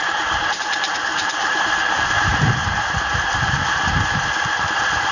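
Small belt-driven piston air compressor running, powered by an old three-phase electric motor on a single-phase capacitor hookup: a steady electric whine and hum over the fast, even pulsing of the compressor strokes.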